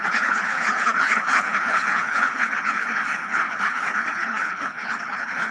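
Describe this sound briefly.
A large flock of hundreds of domestic ducks quacking all at once, a dense, steady chorus of overlapping calls with no pauses.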